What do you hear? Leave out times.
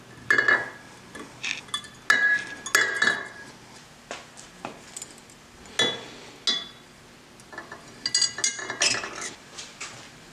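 Metal clinking and knocking against a glass Mason jar of water as a steel Allen key and a rusty hammer head are set into it: irregular sharp clinks in clusters, several with a short ringing tone.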